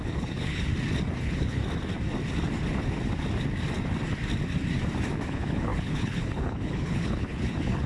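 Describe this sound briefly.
Pakistan Railways GRU 20 (GE U20C) diesel-electric locomotive's engine running hard under load, a loud steady rumble with the noise of the train on the rails.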